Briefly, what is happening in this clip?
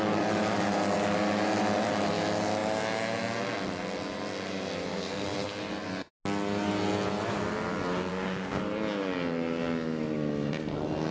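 A pack of 130cc four-stroke racing motorcycles with big-bore kits, several engines running hard at high revs. Their pitches overlap and glide up and down as the bikes pass.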